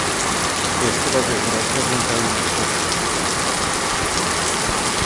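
Heavy rain pouring steadily onto a garden of trees and lawn, a loud, even hiss.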